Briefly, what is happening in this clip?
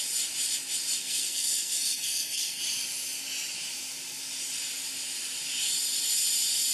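Hot air rework station blowing a hiss of hot air onto the flux-covered pins of a USB-C charging port to heat the board.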